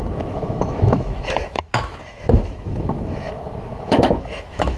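Stunt scooter wheels rolling on concrete with wind rumbling on a helmet-mounted camera, broken by several sharp knocks: a loud one about two and a half seconds in and a cluster of clatter about four seconds in.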